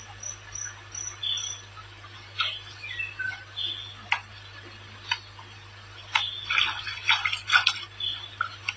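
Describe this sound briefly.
Water splashing and sloshing irregularly as a person wades through a shallow river pool.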